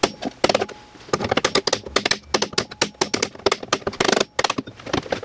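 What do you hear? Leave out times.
Ball-peen hammer rapidly striking the bent aluminium bulkhead and tunnel of a snowmobile chassis.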